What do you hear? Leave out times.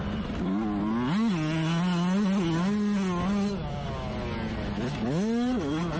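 Motocross bike engine at race throttle, its pitch climbing and dropping as the throttle opens and closes.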